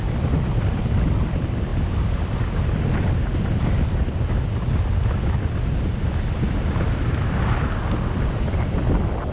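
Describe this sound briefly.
Steady wind rushing over the microphone of a camera on a moving motorcycle, a dense low rumble with no clear engine note above it.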